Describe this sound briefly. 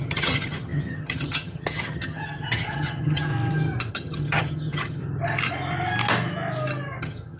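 A rooster crowing several times, over the clink and scrape of a metal spatula against an aluminium wok as fried fish is stirred into a bubbling soy-and-vinegar sauce. The sharp clicks of the spatula on the pan are the loudest sounds.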